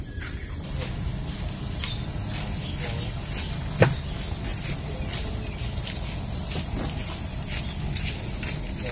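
Steady high-pitched chirring of insects over a low background rumble, with a single sharp knock about four seconds in.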